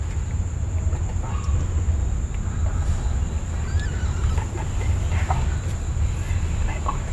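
A few faint, short animal calls and small rising squeaks, scattered over a steady low hum.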